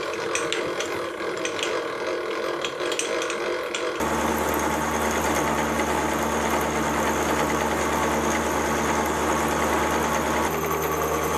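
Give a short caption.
Mini vertical mill running a dovetail cutter through mild steel.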